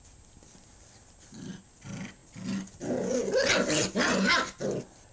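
Five-week-old puppies growling and yapping as they wrestle. It starts softly about one and a half seconds in and builds to a loud scuffle about three and a half seconds in, with two sharp yelps near the end.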